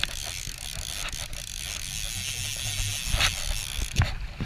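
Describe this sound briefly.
A conventional fishing reel being cranked against a hooked fish, its gears and ratchet ticking rapidly.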